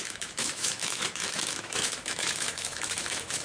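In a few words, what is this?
plastic bag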